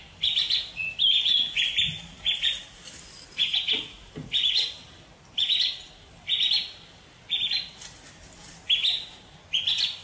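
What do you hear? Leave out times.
Ducklings peeping: short, high chirps coming in quick clusters over and over, with a few faint clicks among them.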